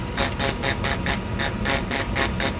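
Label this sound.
engraving drill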